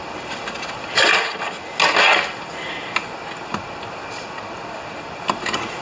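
Two short, loud noises about a second apart, followed by a few light clicks as pliers work the fuel lines onto the two-stroke trimmer's carburetor.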